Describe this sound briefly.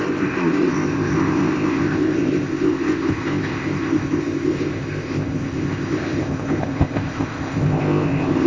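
Steady hum of a camera drone's motors and propellers in flight, heard from on board.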